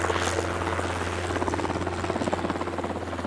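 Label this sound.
rumble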